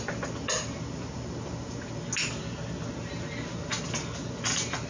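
Wet chewing with sharp mouth clicks, then near the end kitchen shears snipping through a cooked king crab leg's shell, a few short crunchy snips.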